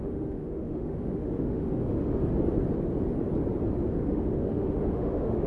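Steady low rumbling noise of a slow a'a lava flow on Mount Etna creeping over loose clinker, with little high-pitched crackle.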